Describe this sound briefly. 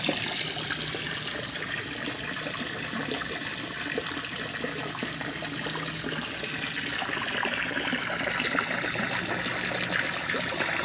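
Steady rush of running water, its tone shifting a few times.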